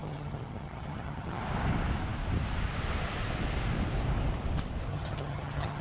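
Wind buffeting the microphone with a low rumble, over the wash of sea surf, swelling about one and a half seconds in.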